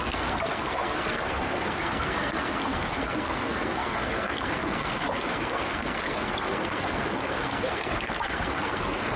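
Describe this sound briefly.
Shallow mountain stream flowing over rocks and pebbles: a steady rush of water with small splashes and trickles now and then.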